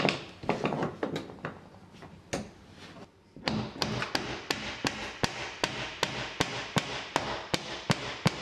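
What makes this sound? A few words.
hand tool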